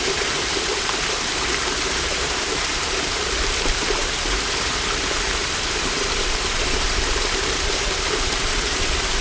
Soundscapes > Nature
A recording of water passing through a culvert onto small rocks. Tascam. Stereo.
field-recording, rocks, water